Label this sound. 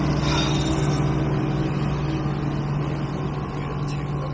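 motor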